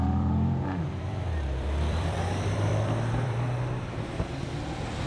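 Sports car engines running as cars pull away down the street. One engine note falls about half a second in, then a steady low engine drone carries on.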